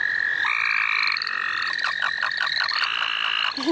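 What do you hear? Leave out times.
Chorus of calling frogs and toads.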